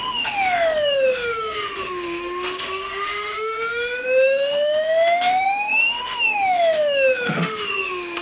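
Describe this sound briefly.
A wailing siren.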